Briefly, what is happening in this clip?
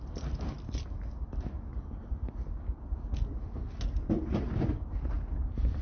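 Footsteps on brick paving and scattered knocks and clicks of crates and boxes being loaded into a van, over a low, steady rumble.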